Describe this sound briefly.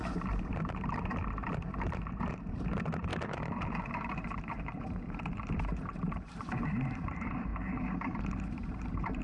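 Mountain bike ridden over a rough dirt forest trail, picked up by a camera mounted on the bike: a steady low rumble from the tyres and frame, with many small rattles and clicks.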